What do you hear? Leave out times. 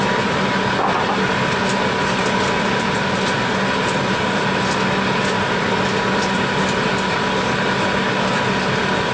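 A pan of tteokbokki at a rolling boil, heard over a steady machine hum from the kitchen.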